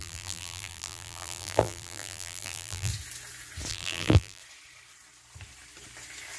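Thin pepperoni and salami slices sizzling in a hot frying pan, with a few knocks and handling bumps. A loud thump comes about four and a half seconds in, after which the sizzling is quieter.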